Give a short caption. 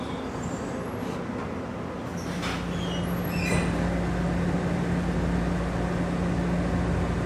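Breda light rail vehicle pulling into a street stop.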